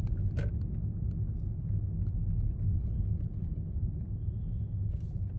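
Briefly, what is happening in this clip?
Car engine and road noise heard from inside the cabin while driving.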